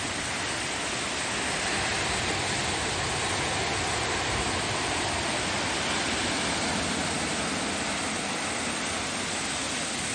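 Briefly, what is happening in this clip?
Storm surf breaking against a sea wall, with seawater rushing through a gap in the wall and pouring across a flooded patio in a steady rush of water.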